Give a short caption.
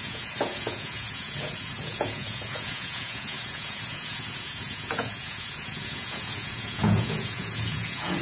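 Grated cauliflower sizzling in a hot oiled pan while a wooden spoon stirs and scrapes it.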